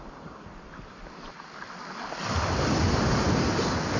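Wind blowing across the microphone and surf washing on the shore, an even rushing noise that swells about two and a half seconds in after a quieter start.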